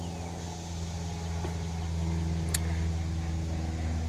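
Steady low mechanical hum of a running engine or motor, slowly getting a little louder, with a single faint click a little past the middle.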